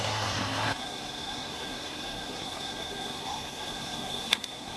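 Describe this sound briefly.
Safari jeep's engine idling steadily while the vehicle stands still.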